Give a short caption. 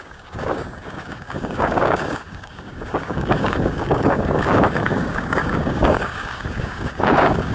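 Mountain bike rattling and clattering over a rocky trail at speed, with wind buffeting the camera microphone and irregular knocks from the wheels striking rocks.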